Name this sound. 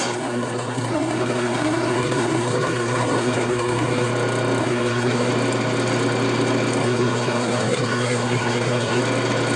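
drill press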